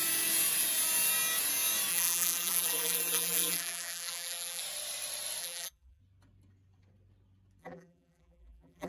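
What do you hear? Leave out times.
Angle grinder with a cutoff wheel cutting through the rusty sheet-steel inner wheel house of a 1968 Pontiac Firebird.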